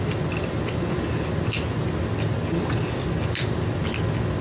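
Close-up eating sounds: chewing while a plastic fork works oysters out of their shells, with a few sharp clicks scattered through, over a steady low hum.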